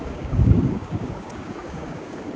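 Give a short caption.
Sea surf washing steadily on a rocky shore, with wind buffeting the microphone.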